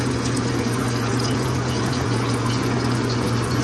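A thin stream of automatic transmission fluid runs from disconnected cooler lines into a drain pan, with a steady low hum underneath.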